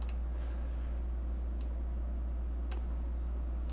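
A faint, steady low electrical hum with a few faint, scattered ticks.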